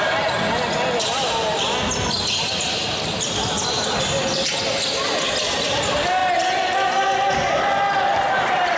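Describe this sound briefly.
A basketball being dribbled on a hardwood gym floor during play, with players and spectators calling out and shouting in the hall.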